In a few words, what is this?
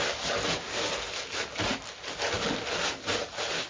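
paper wrapper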